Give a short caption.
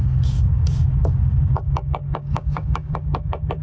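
Broad-bladed knife chopping fresh dill on a wooden cutting board.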